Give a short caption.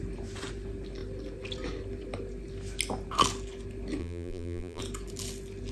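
Close-up mouth sounds of someone eating a brioche: a few soft bites, smacks and chewing.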